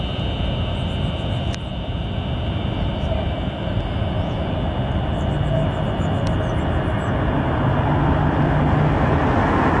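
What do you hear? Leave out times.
Outdoor background noise with a vehicle passing by.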